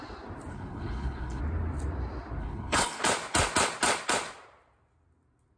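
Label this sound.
pistol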